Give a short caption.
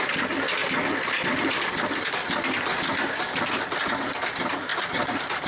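1968 16 hp stationary 'black engine' with twin spoked flywheels running steadily, with a dense, rapid metallic clatter from its moving parts.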